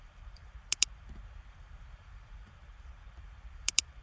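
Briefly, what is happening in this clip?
Computer mouse clicks in quick pairs, six pairs in all.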